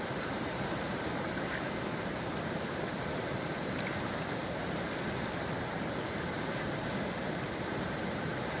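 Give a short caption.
Doubs river in flood, fast water rushing steadily.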